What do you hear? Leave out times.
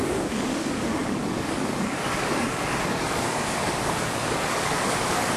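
Steady wind rush on a motorcycle-mounted camera microphone while riding at highway speed, with the motorcycle's engine faintly underneath.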